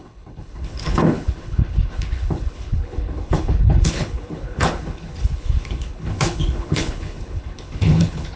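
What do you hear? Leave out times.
Irregular thumps, knocks and scraping as a heavy cardboard box is handled: a ratchet strap is undone and the box is tipped and opened. Steel wheel dollies clunk as they are lifted out of it.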